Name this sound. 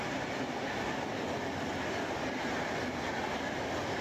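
train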